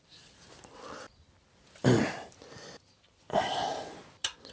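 Allen key work on the cover bolts of a Yamaha Virago 535 engine: short scrapes and rasps, a louder brief sound falling in pitch about two seconds in, and a sharp click near the end.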